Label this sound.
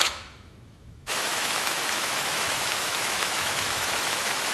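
rain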